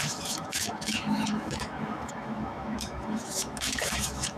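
Tarot cards being handled: a faint, irregular scatter of short crisp snaps and rustles of card stock.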